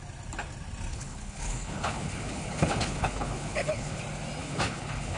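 JCB backhoe loader's diesel engine running steadily, with sharp knocks and clatter of broken brick as the bucket works the demolition rubble. The loudest knock comes about two and a half seconds in.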